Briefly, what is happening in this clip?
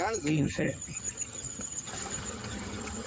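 A steady, high-pitched trill of insects in the grass.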